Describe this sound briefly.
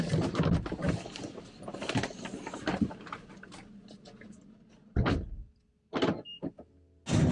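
Clicks and rustling inside a car as a seatbelt is unbuckled and someone climbs out of the seat.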